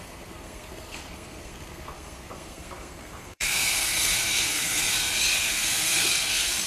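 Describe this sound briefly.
Steady hissing outdoor noise across several clips joined by abrupt cuts, each cut marked by a brief dropout.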